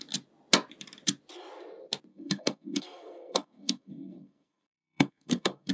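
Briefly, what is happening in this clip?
Small neodymium magnet balls clicking sharply as they snap onto one another, between stretches of rattling and scraping as clusters of balls are shifted and slid on a hard table.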